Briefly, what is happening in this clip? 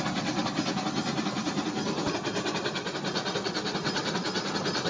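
Battery-powered toy train running on plastic track.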